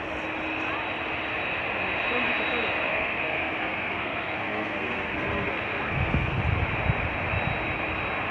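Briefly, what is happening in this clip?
Jet airliner engines running steadily as aircraft taxi, a dense whooshing whine.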